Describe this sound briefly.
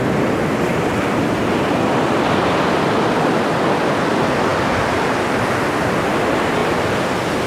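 Stormy sea: heavy surf and wind.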